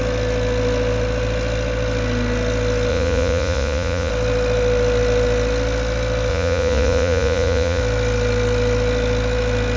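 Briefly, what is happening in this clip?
Cat 256C skid steer's diesel engine running steadily as it pulls a Mini Might grader attachment over a dirt road.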